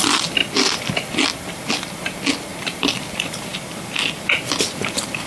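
Matzah crunching: a few faint, irregular crunches as a piece of matzah topped with horseradish is broken and bitten, with one sharper crunch near the start and another about four seconds in.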